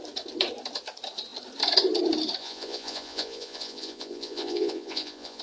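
Racing pigeons cooing faintly, loudest about one and a half seconds in, with scattered light clicks.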